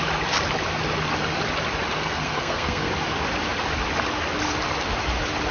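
Steady rushing of a forest stream, with a faint low hum under it.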